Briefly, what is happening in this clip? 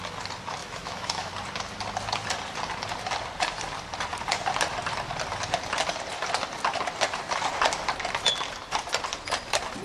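Horses' hooves clip-clopping, many uneven, overlapping strikes from the horses bringing the ambassador's carriage.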